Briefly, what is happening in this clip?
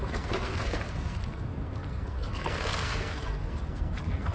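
Boots squelching and sliding in wet riverbank mud as someone walks along the shore, in uneven patches of steps, over a steady low rumble.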